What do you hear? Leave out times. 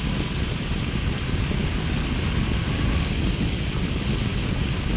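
2018 Triumph Bonneville T120's 1200 cc parallel-twin engine and exhaust running steadily at a highway cruise of around 60 mph, mixed with wind rush.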